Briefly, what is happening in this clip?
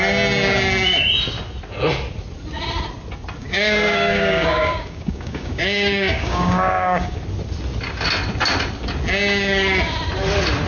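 Sheep bleating in a crowded flock.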